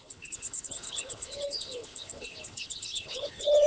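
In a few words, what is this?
birds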